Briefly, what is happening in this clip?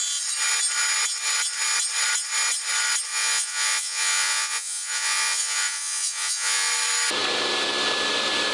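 Table saw cutting a series of shallow 3/8-inch-deep passes into a 3/4-inch pine strip, nibbling out the notch of a beehive entrance reducer.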